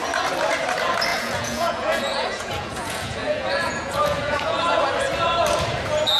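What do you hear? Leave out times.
Volleyball rally in an echoing gym.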